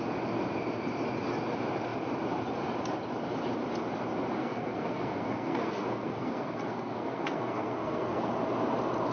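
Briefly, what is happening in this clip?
Cabin noise of a Taiwan High Speed Rail 700T train running at speed: a steady rumble and hiss from the running gear and air.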